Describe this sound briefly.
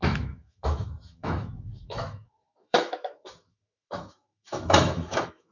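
An irregular series of dull thumps and knocks, about eight in all.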